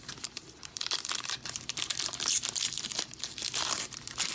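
A plastic trading-card pack wrapper being torn open and crinkled by hand. It is quiet at first, then a dense run of crackles starts about a second in.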